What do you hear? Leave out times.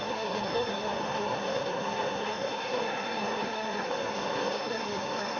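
Metal lathe starting up and running at a steady speed with an even motor whine while a drill is fed into the workpiece held in the chuck.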